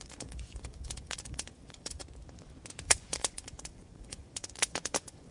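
Wood campfire crackling, with irregular sharp pops, the loudest about three seconds in.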